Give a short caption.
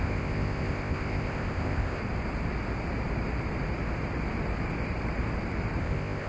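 Steady, even outdoor rushing noise with no distinct events, at a constant level.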